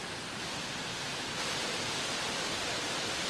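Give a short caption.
Khlong Plu waterfall pouring down a rock face into its gorge.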